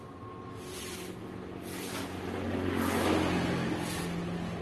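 A motor vehicle going by on a wet road: a steady engine hum that grows to its loudest about three seconds in, with tyre hiss on the wet surface, then eases off.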